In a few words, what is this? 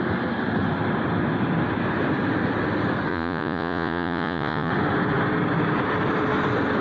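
train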